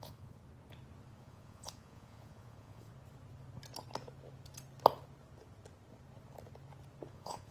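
Small plastic squeeze bottles of white school glue being squeezed and handled: scattered clicks and taps of plastic, with the sharpest click about four and a half seconds in.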